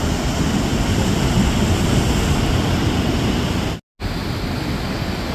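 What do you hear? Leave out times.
Steady rushing water noise.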